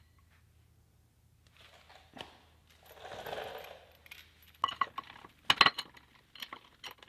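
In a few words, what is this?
metal clanking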